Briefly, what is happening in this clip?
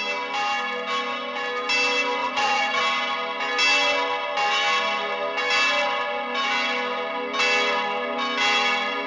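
Several church bells swinging in a steel bell frame, ringing together as a continuous peal, their strokes overlapping and each one ringing on into the next.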